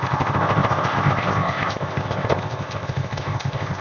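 Motorcycle engine running at a steady idle, an even low putter, with a single click about two and a half seconds in.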